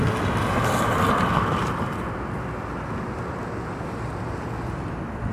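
Steady low rumble of a parked car's engine idling.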